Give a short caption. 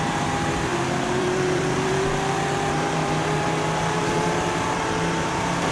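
Racing-engine sound for the motorized diecast race cars.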